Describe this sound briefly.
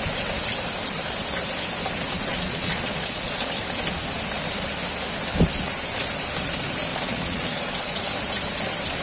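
Heavy rain falling steadily, a dense even hiss.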